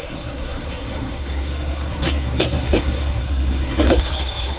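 Aluminium soft-drink cans being handled and set down on top of one another and on a table: a few light taps and clicks about two to three seconds in and again near four seconds.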